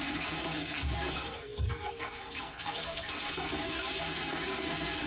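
Steady rush of running water, with two dull low thumps about a half and one and a half seconds in.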